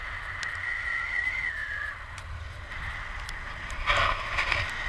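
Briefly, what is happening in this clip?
Wind rushing over the camera microphone during a tandem paraglider flight, a low buffeting rumble with a few louder gusts, over a steady high whistling tone that wavers now and then.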